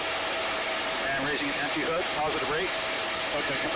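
Hovering helicopter, its steady rotor and engine noise dense and loud over the crew's intercom, with a steady mid-pitched whine running through it. A muffled voice on the intercom comes in about a second in.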